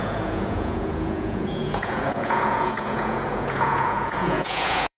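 Table tennis rally: the ball clicks off rubber-covered bats and a JOOLA table, about six quick hits, each with a short high ping, starting about two seconds in. The sound cuts off suddenly near the end.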